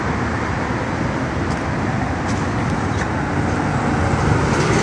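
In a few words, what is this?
traffic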